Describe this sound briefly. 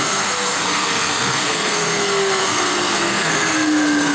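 Interskol 750 W corded hammer drill running free with no load, set by a dimmer-module speed controller.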